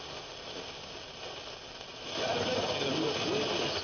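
GE Superadio AM receiver playing static and hiss through its speaker while tuned to a weak, distant AM station. A bit past halfway the noise swells and a faint station comes up under it, buried in the static.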